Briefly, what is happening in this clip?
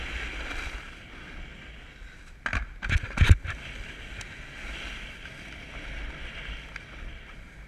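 Snowboard sliding over packed snow: a steady scraping hiss from the board's base and edges that swells and eases as the rider turns, with wind rumbling on the microphone.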